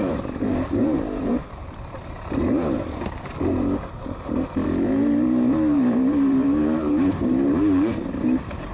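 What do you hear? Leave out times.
Dirt bike engine revving up and down in quick, choppy throttle bursts, its pitch wavering rapidly.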